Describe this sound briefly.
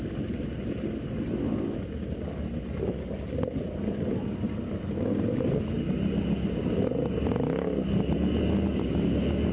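Snorkelled ATV engine running under load through deep water, its speed rising and falling with the throttle.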